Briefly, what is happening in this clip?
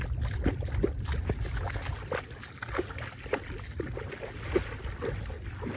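Shallow lake water sloshing and splashing in many small irregular splashes and gurgles, over a steady rumble of wind on the microphone.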